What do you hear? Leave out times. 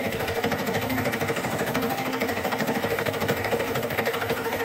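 Bernina 790 embroidery machine stitching an appliqué, a faint steady hum.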